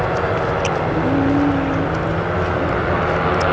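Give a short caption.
Engines of a formation of powered paragliders (paramotors) droning steadily overhead.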